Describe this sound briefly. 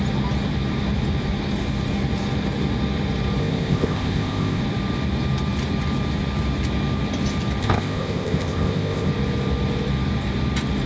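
Steady cabin noise inside an Embraer E175LR regional jet during pushback from the gate: a constant rush of air with a steady low hum and a few faint held tones.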